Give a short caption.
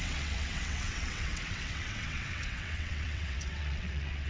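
Steady low rumble of street traffic, with an even hiss of outdoor noise over it.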